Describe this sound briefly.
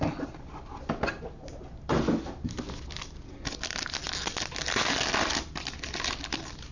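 Foil trading-card pack wrappers crinkling and a pack being torn open, in bursts of crackly rustling.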